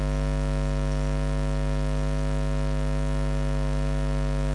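Steady electrical mains hum, a low buzz with many evenly spaced overtones, holding level throughout.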